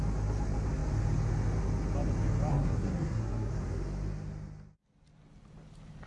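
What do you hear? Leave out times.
Jeep Wrangler engine running at low revs on a rock-crawling trail, with the knocks and crunches of tyres and underbody working over rock.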